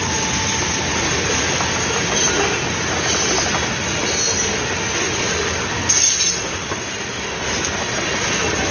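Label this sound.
freight train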